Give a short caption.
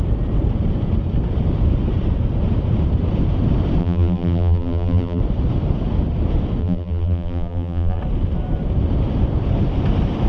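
Steady, loud wind rushing over the microphone of a camera mounted on a hang glider in flight, heaviest in the low rumble.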